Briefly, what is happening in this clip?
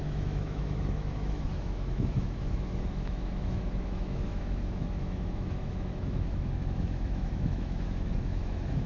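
Vehicle engine running steadily on the move, a low even drone heard from inside the vehicle.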